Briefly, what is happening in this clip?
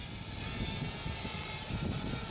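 Small quadcopter drone's motors and propellers whining faintly, the pitch wavering as it lifts off and flies out over the field, under a loud, uneven low rumble.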